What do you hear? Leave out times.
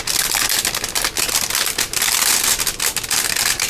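Clear plastic packaging sleeves crinkling as hands open them and slide items out: a dense run of small, irregular crackles.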